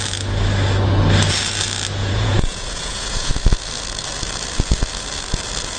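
MIG welding arc on steel pipe: a steady frying hiss with sharp crackling pops of spatter, the pops thicker from about two seconds in.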